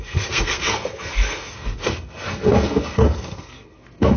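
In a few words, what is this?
cordless drill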